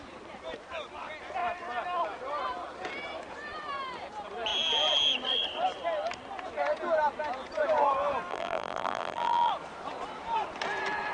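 Many voices shouting and calling out at once along a football sideline. About four seconds in, a referee's whistle gives one short, shrill blast.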